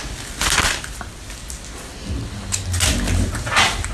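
Light clicking and rustling from small objects being handled, in two short clusters: one just under a second in and a longer one around three seconds in.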